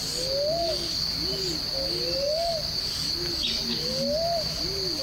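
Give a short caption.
Forest ambience: a steady high-pitched insect drone.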